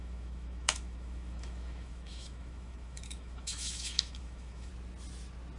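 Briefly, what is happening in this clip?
A few sharp computer-mouse clicks over a faint steady hum.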